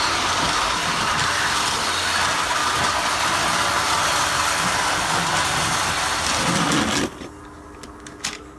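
Battery-powered toy train running on plastic track, a steady mechanical running noise of its motor and wheels. It cuts off abruptly about seven seconds in as the locomotive is taken in hand, followed by a single sharp click.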